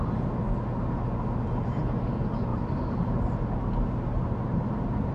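Steady background hum and hiss with no distinct events: a low hum with a faint steady tone above it.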